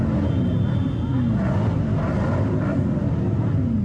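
A crowd of motorcycles, many of them cruisers, idling and rumbling together close by, with single bikes now and then revving and dropping back to idle.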